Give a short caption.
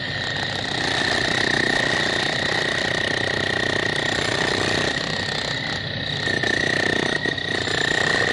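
Two electric demolition hammers chiselling concrete: continuous rapid hammering with a steady high whine, easing off briefly a few times as a tool lets up.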